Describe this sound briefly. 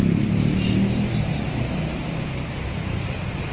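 Street traffic rumble, with a motor vehicle passing close by.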